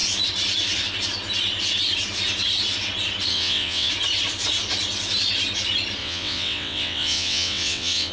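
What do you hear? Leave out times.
Budgerigars chattering and chirping, a dense, continuous flock chatter of many short high chirps and squawks.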